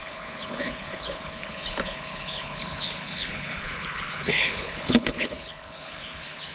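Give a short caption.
Water splashing and plastic knocking inside a cut-open jerry can as a hand chases and grabs a live mullet for bait.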